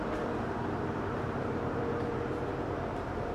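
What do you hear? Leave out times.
Cabin hum of an SKM electric commuter train standing at a platform.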